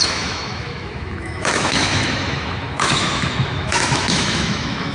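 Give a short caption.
Badminton play in a hall: sharp, irregular racket strikes on shuttlecocks, about a dozen, with short high shoe squeaks on the court floor after several of them.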